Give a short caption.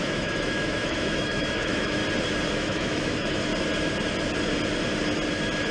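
Loud, steady din of a cargo ship's engine room: engines and machinery running, with a low hum and a high steady whine over the noise.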